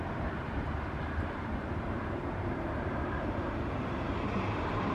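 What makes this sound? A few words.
jet airliner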